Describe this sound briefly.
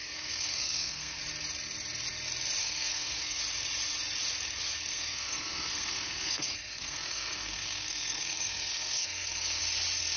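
Cordless drill spinning a wire brush against the gasket face of a Honda Activa-S aluminium transmission case, scrubbing off old gasket residue.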